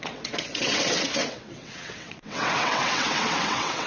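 Packaging handled on a wooden table: light clicks and rustling, a sharp knock about halfway through, then a steady scraping hiss for about two seconds as a cardboard kit box slides across the wooden tabletop.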